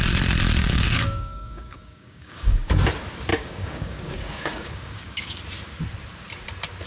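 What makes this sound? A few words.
impact wrench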